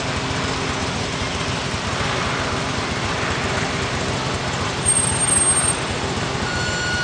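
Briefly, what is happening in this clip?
Air ambulance helicopter running on the ground, its turbine engines and rotor giving a steady loud rumble.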